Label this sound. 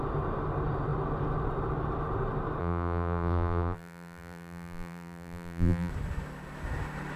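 car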